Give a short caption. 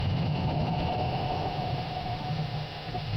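Muffled underwater rumble and gurgling heard through a camera's waterproof housing, with a scuba diver's exhaled bubbles, while a diver digs in seabed sediment.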